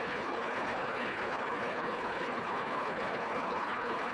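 Two British Rail Class 08 diesel shunters running coupled together, their English Electric six-cylinder diesel engines sounding as a steady, even drone while the pair moves along the track.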